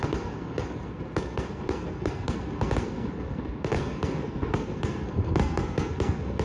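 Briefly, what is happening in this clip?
Daytime aerial fireworks display: a rapid, irregular barrage of shell bursts and salute bangs.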